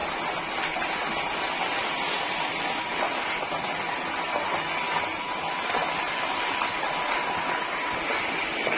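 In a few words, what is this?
RC tractor motor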